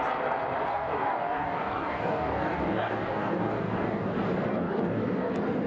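Jet noise from six Black Knights F-16 fighters flying a bomb-burst formation split overhead: a loud, steady rushing roar.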